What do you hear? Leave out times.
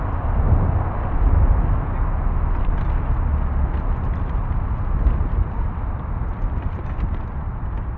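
Mountain bike ridden along a dirt forest trail, heard from a camera on the bike or rider: steady wind rush and rumbling tyre noise, with scattered sharp clicks and rattles.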